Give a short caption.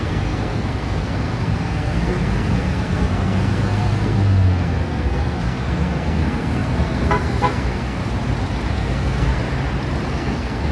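Street traffic.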